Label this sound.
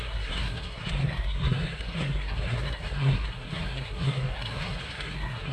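wind noise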